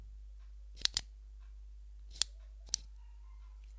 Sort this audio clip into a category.
Sound effects > Other